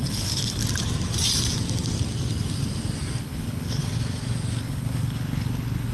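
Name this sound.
dry leaves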